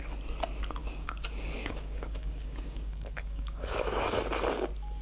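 Close-up mouth sounds of eating horned melon (kiwano) seed pulp: small wet clicks of chewing and spoon scooping, then a loud slurp lasting about a second near the end as the fruit is sucked from.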